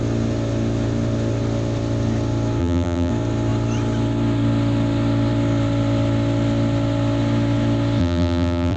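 Pontoon boat's motor running steadily at cruising speed, a constant drone with a low hum and higher tones over the rush of water and air.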